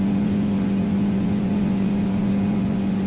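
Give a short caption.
Steady low electrical hum holding one pitch, with a faint hiss and no change throughout.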